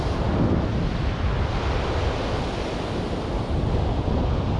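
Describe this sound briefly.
Surf washing onto a beach, with wind buffeting the microphone: a steady rushing noise with a heavy low rumble.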